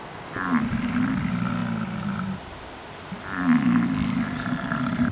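Bull American bison giving two long, low rutting bellows of about two seconds each, the second starting about a second after the first ends.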